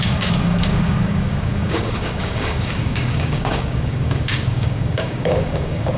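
Light, scattered clicks and knocks of a plastic container, lid and spoon being handled as ingredients are spooned into a plastic blender jar, over a steady low background hum.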